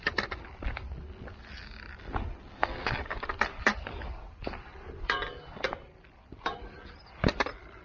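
Hikers' footsteps on a rocky mountain trail: irregular sharp steps, scuffs and clicks on rock and grit, a couple of strides a second, some steps louder than others.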